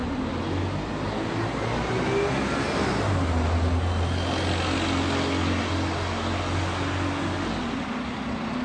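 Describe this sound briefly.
Diesel engine of an ADL Enviro 200 single-deck bus running and pulling away in street traffic.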